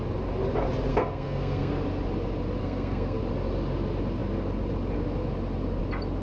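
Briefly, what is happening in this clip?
John Deere 7610 tractor's six-cylinder diesel engine running at low revs as it backs up to a square baler's hitch and settles to idle.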